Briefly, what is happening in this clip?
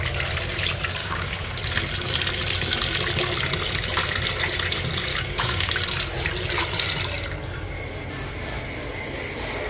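Water running from a bathroom sink tap, splashing into the basin and down the drain.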